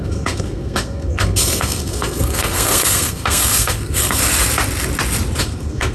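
Regular sharp clicking, about two and a half clicks a second, with a stretch of rustling from about one to four seconds in.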